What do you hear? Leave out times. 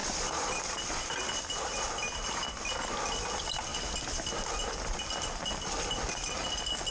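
Fat bike riding over a trail of dry fallen leaves.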